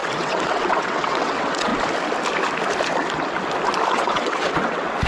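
Steady rush of a shallow river running over rocks, with a brief low thump about four and a half seconds in.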